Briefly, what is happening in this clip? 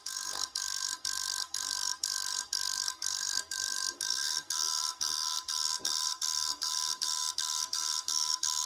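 Home-built MT110 10-MOSFET power inverter running under a load of incandescent bulbs, giving a loud, high buzzing whine.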